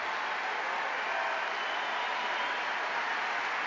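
Large audience applauding steadily.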